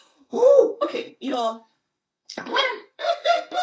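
A woman's excited, wordless cheering and squealing: a burst of high calls, a short pause, then a quick run of repeated whoops.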